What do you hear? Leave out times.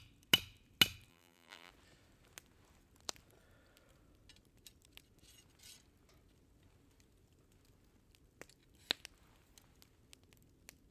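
Steel upright of a handmade campfire pot crane being hammered into the ground.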